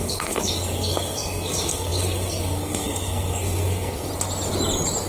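Small songbirds singing: a quick run of repeated downward-sliding high notes in the first half, then a higher wavering phrase near the end, over a faint steady low hum.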